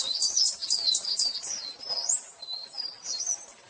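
Small birds chirping and twittering: rapid high-pitched repeated notes and short sweeping whistles.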